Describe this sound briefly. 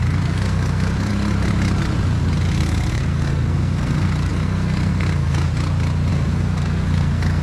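Can-Am Outlander 1000 ATV's V-twin engine running steadily at low revs.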